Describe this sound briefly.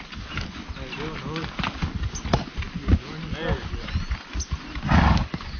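A horse walking on a soft dirt trail, heard from the saddle.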